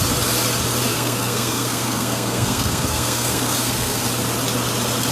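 Bone-in pork chops sizzling on a hot stovetop grill pan, a steady hiss, with a low steady hum underneath.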